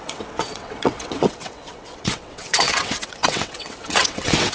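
Footsteps in rubber boots crunching over thin snow and forest litter, with dead twigs and branches cracking and snapping underfoot. The steps and snaps come irregularly, sparse at first and then thicker and louder in the second half.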